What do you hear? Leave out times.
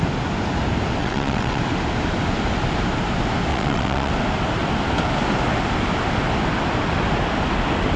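Ocean surf breaking and washing up a beach, with a heavy rumble of wind on the microphone.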